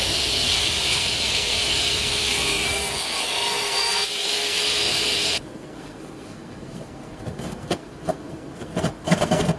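Sliding-table saw running and cutting through a Sapele stile, a steady noise that cuts off suddenly about five and a half seconds in; it is making stop cuts to rip off the moulding integral to the stile. After a short lull a hand back saw saws across the moulding in short strokes, a few a second, growing louder near the end.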